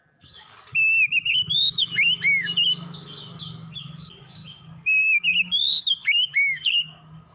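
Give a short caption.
Oriental magpie-robin (kacer) singing.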